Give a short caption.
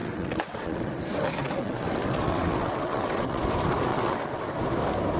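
Skateboard on concrete and pavement.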